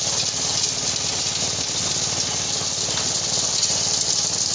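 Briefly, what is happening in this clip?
Engine-driven maize sheller-thresher running under load, shelling cobs: a steady engine hum under a constant high rattle and rush of cobs and grain through the drum.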